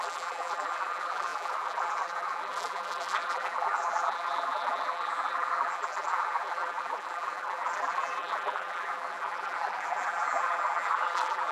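Outdoor pond ambience: a steady background hiss with scattered short, high bird chirps and a few faint clicks.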